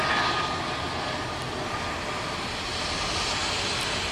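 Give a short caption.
Boeing 777-300ER's two GE90-115B turbofan engines at takeoff thrust: a steady, loud roar with whining tones that slowly fall in pitch as the jet lifts off and climbs away.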